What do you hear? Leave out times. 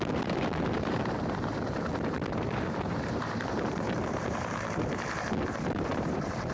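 Helicopters lifting off and flying low close by: loud, steady rotor and engine noise, mixed with wind buffeting the microphone.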